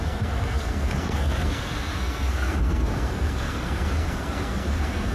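Steady low rumble of outdoor vehicle noise, with no distinct event standing out.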